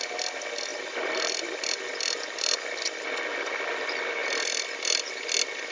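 Short scraping strokes of a thin wooden stick spreading and pressing five-minute epoxy into countersunk bolt holes in a wooden chair seat. There are several quick scrapes in a row, a pause of about two seconds, then a few more.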